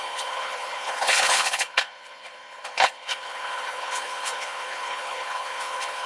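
Gloved hands handling a body hammer and panel clamps on a steel truck door skin: a short scraping rush about one and a half seconds in and one sharp knock about a second later, over a steady hiss with a faint hum.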